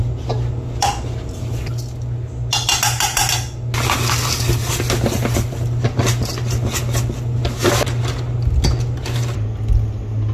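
Radish sticks handled in a stainless steel mixing bowl as chili powder and other seasonings go in: scattered clinks and knocks against the bowl, with a quick run of about six sharp taps around two and a half seconds in and a soft rustle just after.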